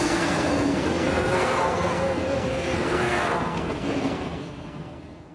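A train passing close by: a dense, steady rolling noise with faint wavering tones over it, fading out over the last two seconds.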